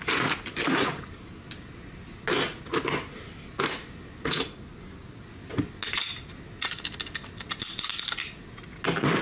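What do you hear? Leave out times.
Small metal parts (gears and sprockets) clinking and clattering, with plastic bags crinkling, as a hand rummages through a plastic storage bin.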